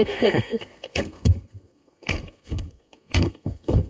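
A landed pike being struck on the head to stun it: about six sharp knocks, the first about a second in, spaced half a second to a second apart.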